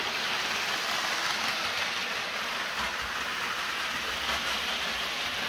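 Hornby Virgin 125 HST model train running on the layout's track: a steady whirring hiss of its motor and wheels on the rails.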